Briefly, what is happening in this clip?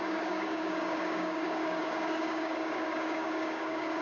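Large ferry's engines running with a loud, steady droning hum held at one pitch.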